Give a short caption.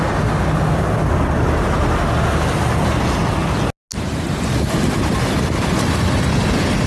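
Steady roar of water pouring over Niagara's Horseshoe Falls, a dense rushing noise with a heavy low rumble.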